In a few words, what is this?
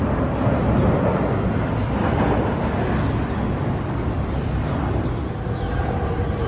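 jet aircraft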